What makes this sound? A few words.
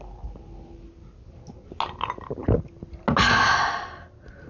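drinking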